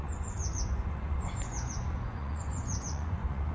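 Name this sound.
bird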